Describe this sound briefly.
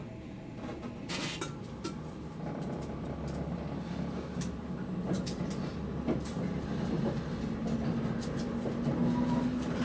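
QR 2000 class diesel railmotor running along the track, heard from on board: a steady engine drone with irregular clicks and clunks from the wheels on the rails.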